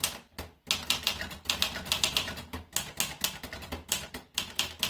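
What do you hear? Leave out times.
PMC Elite 44 portable manual typewriter.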